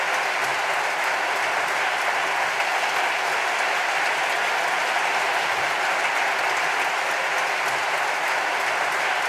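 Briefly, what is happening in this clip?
Audience applauding, a steady and sustained round of clapping that does not let up.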